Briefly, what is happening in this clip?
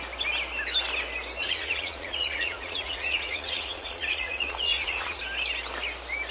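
A dense chorus of many small songbirds chirping and singing at once, a continuous stream of quick high chirps, over a steady low hum.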